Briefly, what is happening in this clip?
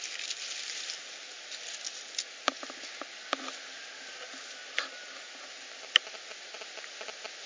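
Rustling and crackling of grass and dry forest litter being handled and brushed through, with scattered sharp snaps and clicks.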